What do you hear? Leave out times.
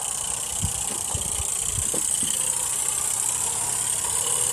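Mamod Brunel live-steam locomotive running on its track, giving a steady hiss of escaping steam with some mechanical rattle.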